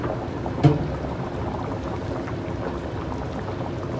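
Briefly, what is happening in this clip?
Thick tomato sauce with pork ribs and potatoes bubbling steadily in a frying pan, with a few light knocks along the way.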